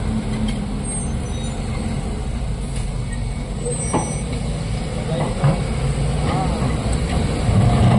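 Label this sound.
dump truck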